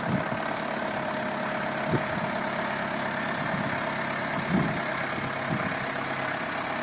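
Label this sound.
tractor engine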